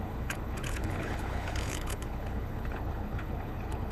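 Heater blower fan of a Renault 19 blowing air into the cabin while the heater control knobs are clicked round, over the steady low hum of the idling diesel engine.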